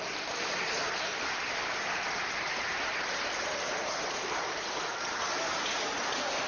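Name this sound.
applause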